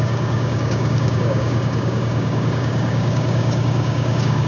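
Cessna 210's piston engine and propeller running steadily at low power while the aircraft taxis, heard from inside the cockpit as an even, low drone.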